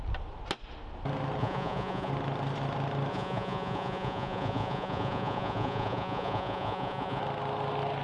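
Toro TimeMaster 30-inch push mower engine running steadily under load as it is pushed through a leaf-covered lawn with the bagger fitted. Its hum cuts in suddenly about a second in, after a low rumble and a single sharp click.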